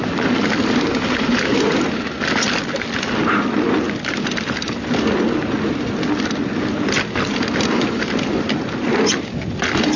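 A 2021 Scott Spark 970 full-suspension mountain bike riding down a dirt trail: steady tyre noise over the dirt, with frequent sharp knocks and rattles from the bike as it hits bumps and roots.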